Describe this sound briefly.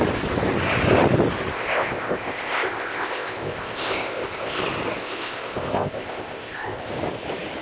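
Wind buffeting the microphone over choppy sea washing and splashing against a sailing yacht under way.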